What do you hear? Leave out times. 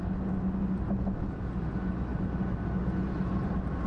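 Cabin sound of a Dodge Charger SRT Hellcat's supercharged 6.2-litre V8 cruising on the freeway, a steady drone under road noise.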